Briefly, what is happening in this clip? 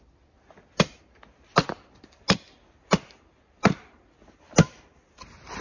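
Small axe splitting dry spruce.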